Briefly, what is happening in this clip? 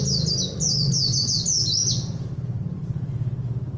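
Caged white-eye singing quick runs of high, falling twittering notes in three bursts.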